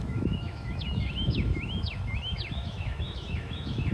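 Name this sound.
bird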